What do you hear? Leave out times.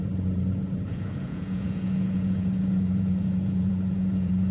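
Kubota DC-70 Plus rice combine harvesters running under load while harvesting: a steady diesel engine drone with the machinery's mechanical noise, rising and falling a little.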